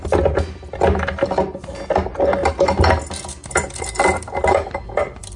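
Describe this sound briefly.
Steel gears, shafts and small parts inside a Ford T18 four-speed manual transmission clinking and clattering against each other and the case as they are worked by hand during teardown.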